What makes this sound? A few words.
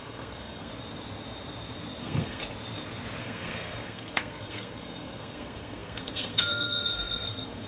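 card pack wrapper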